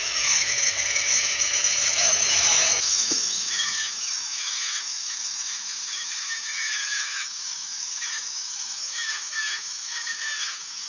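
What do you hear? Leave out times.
Angle grinder cutting off excess steel from the enclosure door.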